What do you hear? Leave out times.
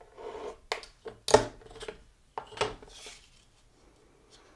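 Utility knife drawn along a steel ruler, scraping as it slices through a sheet of watercolour paper on a cutting mat. Sharp clicks and knocks come as the knife and ruler are handled and set down.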